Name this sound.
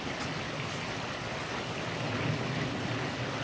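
ambient noise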